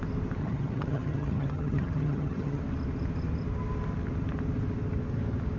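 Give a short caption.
Open-air ambience with a steady low rumble.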